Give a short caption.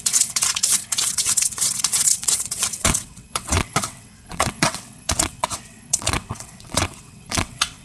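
Sticky homemade glue slime being kneaded and stretched by hand, giving sharp clicking and crackling pops.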